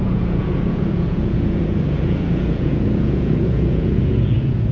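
A motor running with a steady low rumble.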